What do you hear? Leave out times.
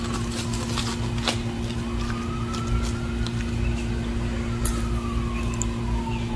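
Emergency-vehicle siren wailing.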